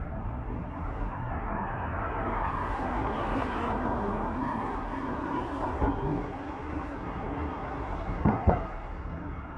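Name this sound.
traffic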